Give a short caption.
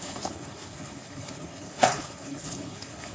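Wooden spoon stirring chicken pieces in tomato paste in a metal karahi, with scattered knocks and scrapes against the pot.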